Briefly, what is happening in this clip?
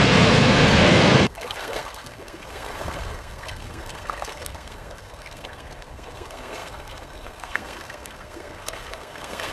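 Rushing water of large waterfalls, a steady roar of spray and falling water in several recorded clips joined by sudden cuts.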